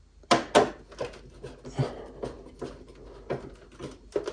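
Screwdriver hand-tightening a VESA screw into the metal mounting plate of a monitor arm on the back of a monitor: a string of light, irregular clicks, a few each second, as the screw is turned down snug.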